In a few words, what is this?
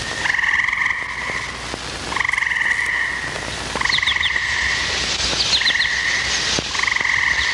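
frog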